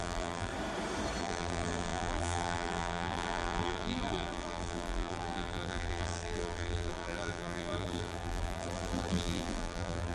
Cra., Villavicencio, Meta, Colombia - Local de entretenimiento WEBOX
Sonido ambiente de local de entretenimiento basado en consolas de vídeo juegos, llamado WEBOX que abre de diez de la mañana a diez de la noche en la sexta etapa de la esperanza.
14 November 2017, ~17:00